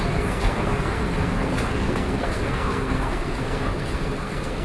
Formosa Boulevard Station, Kaohsiung City - Walking in the station
Walking in the station
Xinxing District, Kaohsiung City, Taiwan